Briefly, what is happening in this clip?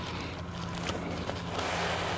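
Hands moving plastic toy figures right by the microphone: irregular rustling scrapes in several short spells.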